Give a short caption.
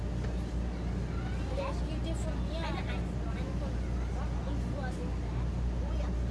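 Vienna U-Bahn train standing at a platform.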